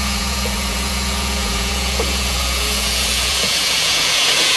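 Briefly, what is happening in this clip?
Heavy diesel engine of earthmoving machinery running steadily.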